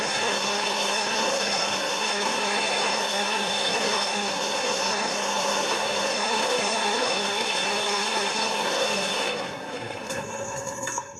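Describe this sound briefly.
Metal lathe starting up and running at a steady speed with an even motor whine while a drill is fed into the workpiece held in the chuck.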